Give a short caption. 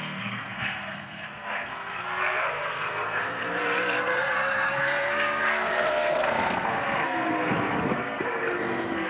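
ARCA stock car's V8 engine running hard at speed around the track, its pitch rising and falling repeatedly as it accelerates and lifts.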